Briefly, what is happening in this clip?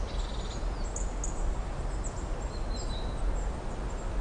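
Outdoor ambience: a steady low rumble, with small birds chirping and calling in short, high phrases throughout.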